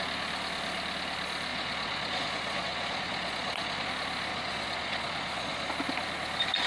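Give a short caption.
John Deere 6320 tractor's diesel engine working steadily as it pulls a Kverneland four-furrow plough, with several sharp clicks.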